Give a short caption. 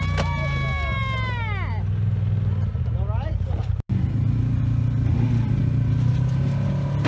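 Polaris RZR UTV engines idling and revving up and down repeatedly while one RZR tows another, wrecked one, off railroad tracks on a strap, with voices calling out.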